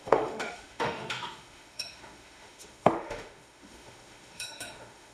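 Tableware clinking and knocking on a wooden dining table: a fork and spoon tapping against a serving bowl and plates, and a glass jar set down. Three sharp knocks with a brief ring, the loudest just after the start, with lighter clinks in between and near the end.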